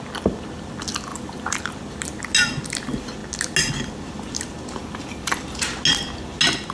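A metal fork clinking and scraping on a ceramic plate, about four sharp ringing clinks, with soft chewing of cake in between.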